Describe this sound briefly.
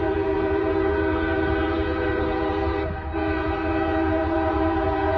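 Multi-chime air horn of a CSX SD40 diesel locomotive sounding for a grade crossing as the train approaches.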